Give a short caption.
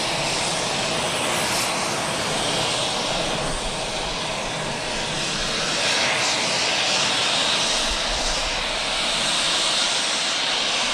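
AgustaWestland AW139 twin-turbine helicopter running steadily, a high turbine whine over broad engine and rotor noise.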